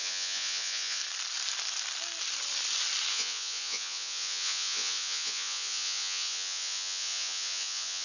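Chopped carrots and green beans sizzling steadily in hot oil and ghee in a metal wok as they stir-fry. A few sharp clicks of the spatula against the wok come in the middle.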